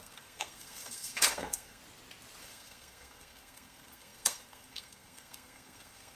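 Scattered light knocks and clunks from a Yamaha dirt bike being handled and wheeled around. The loudest rattle comes about a second in and a sharp click about four seconds in. The engine is not running.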